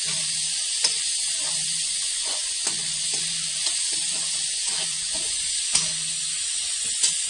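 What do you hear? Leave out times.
Chopped onion and freshly added tomato frying in oil in a kadai, a steady sizzle, while a metal spoon stirs them.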